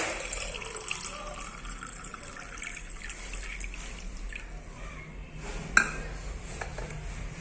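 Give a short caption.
Water pouring from a glass jug into a stainless steel tumbler, filling it.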